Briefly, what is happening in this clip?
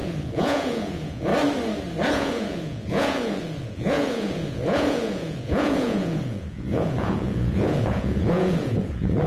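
BMW S1000RR (2019) inline-four engine breathing through an Akrapovic silencer.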